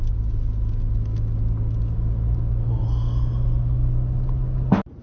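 Car engine and road rumble heard from inside the cabin while driving, the engine note creeping slowly higher; it cuts off suddenly about four and a half seconds in.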